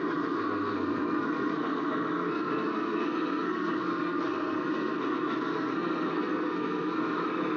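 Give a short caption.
Radio-controlled Eagle Mach A40G articulated dump truck (a scale Volvo A40G) driving, heard up close from a camera mounted on the truck.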